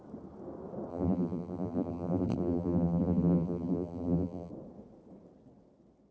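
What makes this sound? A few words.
rumble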